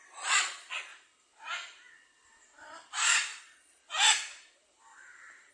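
Harsh, hoarse animal calls: five short, noisy cries with pauses between them, two close together near the start and the loudest two about a second apart later on.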